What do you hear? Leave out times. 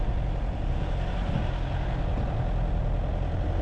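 A car being driven through town: steady engine and road noise, low and even throughout.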